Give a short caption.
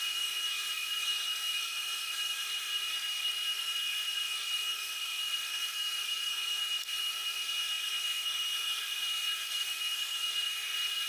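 Wood lathe running with a steady high whine and hiss while a small spalted maple piece is turned.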